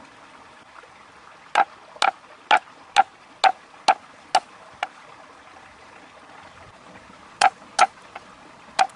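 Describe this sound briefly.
Cleaver chopping lemongrass and garlic on a wooden chopping block: two runs of sharp knocks.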